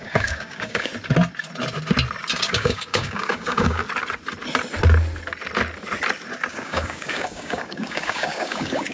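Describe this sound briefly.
Water sloshing and splashing around rubber waders as a person wades through shallow tidal water, with scattered knocks and thumps.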